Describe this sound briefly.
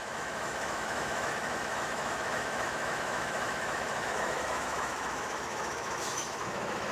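Norfolk Southern GE diesel-electric locomotives, a D9-40CW and an ES40DC 'GEVO', pulling a freight train slowly past, their engine rumble and wheel noise growing louder as the lead cab comes alongside.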